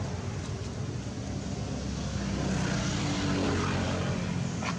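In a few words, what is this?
traffic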